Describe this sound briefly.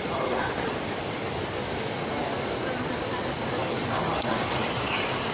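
Steady, high-pitched insect chorus of crickets or cicadas.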